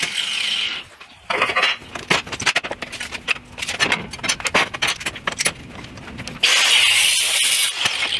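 Angle grinder with a cut-off wheel cutting through square steel tubing, a hissing grind for a little under two seconds. Then come clanks and rattles of steel parts and hand tools set down and moved on a steel tabletop, and another short hiss of about a second and a half near the end.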